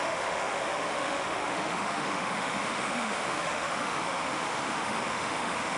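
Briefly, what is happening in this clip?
Concrete mixer truck's engine running steadily.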